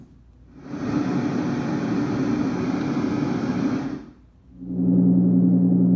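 Sleep sound machine switching between its sound settings: a low rushing sound fades out, a bright steady hiss fades in and plays for a few seconds, then fades out about four and a half seconds in and gives way to a steady low hum.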